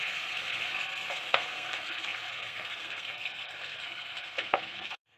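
Tomato pulp with onions sizzling steadily in a nonstick pan as a spatula stirs it, with a few light scrapes against the pan. The sound cuts off suddenly near the end.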